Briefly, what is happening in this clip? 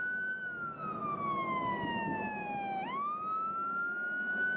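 Siren on a Pierce fire truck responding, wailing in long glides.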